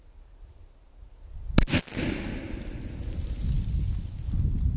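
A large 'pirate'-type firecracker exploding with a sharp double crack about two seconds in, loud enough to clip, followed by a low rumbling noise that fades slowly.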